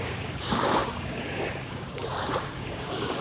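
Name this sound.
dog splashing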